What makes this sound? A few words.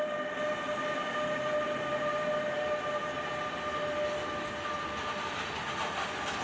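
freight train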